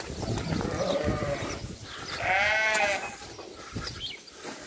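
Sheep bleating in a flock: one loud, long bleat about two and a half seconds in, with fainter bleats before it.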